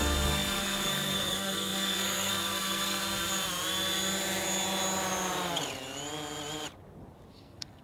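DJI Mavic quadcopter drone hovering low with a steady high propeller whine, then dropping in pitch as it sets down and its motors stop about six and a half seconds in.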